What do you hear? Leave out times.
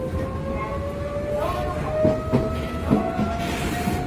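Running sound inside the Nishitetsu 600 series motor car Mo 602: the traction motor whine rises steadily in pitch as the train accelerates, over a low rumble.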